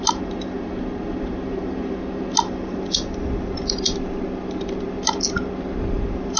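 Several scattered, sharp computer mouse clicks, a few of them in quick pairs, over a faint steady electrical hum.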